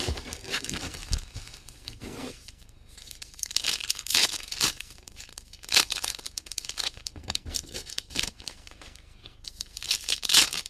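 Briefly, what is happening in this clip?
Trading card blaster boxes and their packs being torn open by hand.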